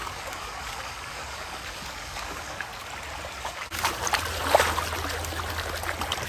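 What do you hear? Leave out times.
Shallow creek water running steadily over a rocky bed.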